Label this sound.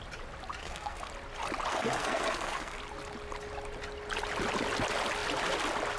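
water splashing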